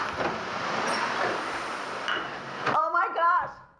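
Heavy rain pouring down, with water running off a roof, as a dense steady rush. It cuts off suddenly about three seconds in, and a voice follows.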